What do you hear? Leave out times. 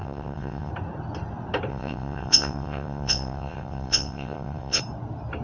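Metal hand-tool clinks while a floor jack is worked through a long steel pipe on its handle.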